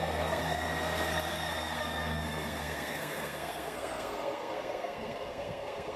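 Class 158 diesel multiple unit passing close by on its underfloor diesel engines, a steady low hum. About three seconds in, a whine drops in pitch as the train goes past, and the engine hum fades as it moves away.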